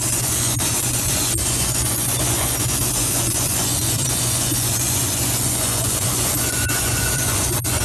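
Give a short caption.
Aerosol spray can hissing in one long continuous spray onto a metal differential cover.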